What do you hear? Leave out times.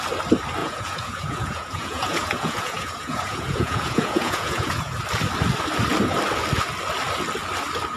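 Seawater lapping and sloshing against a concrete seawall, with a thin steady high whine running underneath.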